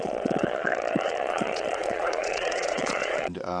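Radio static: a steady, muffled crackling hiss dense with sharp clicks, which cuts off suddenly about three and a half seconds in.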